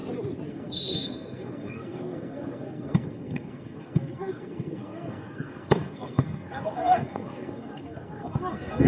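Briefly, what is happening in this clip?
Crowd chatter around an outdoor volleyball court.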